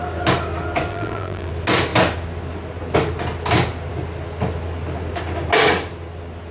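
Irregular clicks and knocks of a screwdriver and the plastic housing of a CNY E900 embroidery machine being handled and worked on, about seven in all, the loudest a sharp knock about five seconds in. A steady low hum runs underneath.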